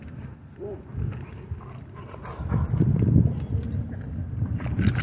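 German Shorthaired Pointer vocalising while tugging and shaking a rope toy. Two short whines about a second apart come first, then a louder low growl around the middle.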